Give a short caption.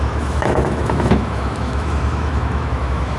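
Metal baking pan clanking and scraping as it is pulled out of a wood-fired stove's oven and set down on the iron stovetop, a series of separate knocks.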